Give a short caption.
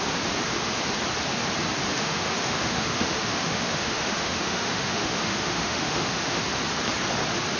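Steady, even hiss with no birdsong heard.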